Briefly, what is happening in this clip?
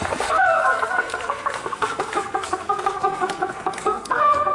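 A man's voice imitating a chicken into a microphone through cupped hands, in about four long runs of rapid, pulsing calls.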